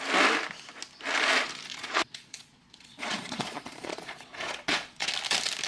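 Small dry snacks poured from a plastic jar into a plastic bag, rattling in three short pours. After a brief pause, the jar's plastic lid is screwed on and a plastic sweets bag is crinkled and pulled open.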